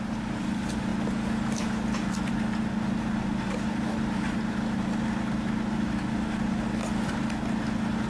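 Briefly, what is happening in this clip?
Steady low background hum, with a few faint taps as a cardboard box is handled and turned in the hands.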